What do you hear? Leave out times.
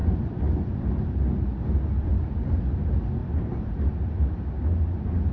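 Steady low rumble of a moving passenger train, heard from inside a carriage as it rolls along the rails.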